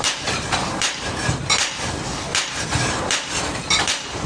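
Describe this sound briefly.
Steady hand-hammer blows on a red-hot steel knife blade, cut from a tractor disc plough, lying on a steel post anvil.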